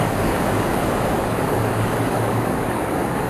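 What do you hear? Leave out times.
CTA Blue Line subway train rolling alongside an underground station platform: a steady rumble of wheels on rail and running gear, echoing in the station and easing gradually in level.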